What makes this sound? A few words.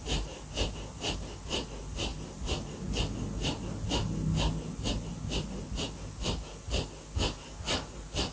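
breathing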